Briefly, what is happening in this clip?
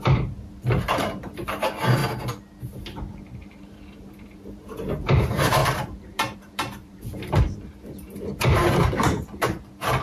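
Hand hammer striking a strip of sheet metal clamped in a bench vise: irregular sharp blows, some in quick pairs.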